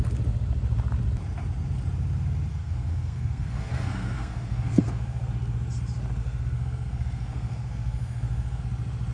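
Jeep Gladiator's engine running steadily at low revs while crawling a rough off-road trail, with a few light knocks and one sharper knock about halfway through.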